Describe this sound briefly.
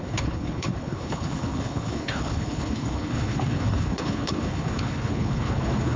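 A metal spatula scraping and clinking on a large iron tawa griddle, with a few sharp clinks spread through, over a steady low background rumble.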